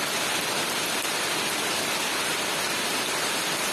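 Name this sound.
rain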